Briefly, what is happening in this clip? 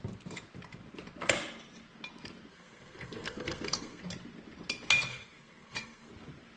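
Irregular knocks, clunks and scrapes of a removed Kawasaki 340 snowmobile engine cylinder being handled and turned over on a workbench, with about five sharper knocks spread through it.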